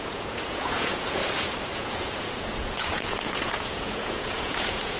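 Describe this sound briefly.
Moss and forest-floor debris rustling and crackling as handfuls are torn up and laid over dead branches.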